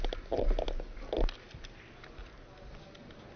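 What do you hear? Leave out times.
Low, indistinct talk in a large hall.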